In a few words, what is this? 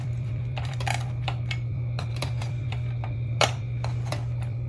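cutlery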